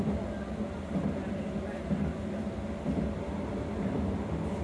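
Electric train's AC traction motors and running gear heard from inside the passenger saloon: a steady, continuous low rumble.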